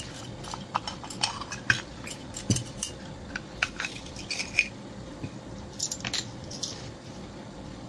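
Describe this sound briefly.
Small metal oil-lamp fuel bottles and candle lantern parts clinking and tapping as they are handled on a desk mat.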